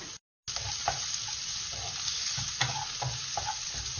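Chopped onion, capsicum and green chillies sizzling in hot oil in a kadhai, with a wooden spatula stirring and knocking against the pan at irregular moments. The sound cuts out briefly about half a second in.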